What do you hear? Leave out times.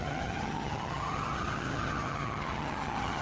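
Ambulance siren on a slow wail.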